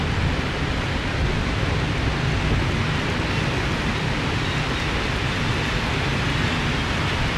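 Steady, even outdoor hiss with no distinct events.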